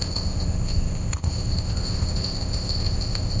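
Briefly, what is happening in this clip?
Steady high-pitched chorus of insects from the riverside vegetation, over a low rumble.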